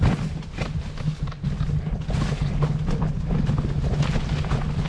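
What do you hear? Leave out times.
A boat's engine drones steadily and low.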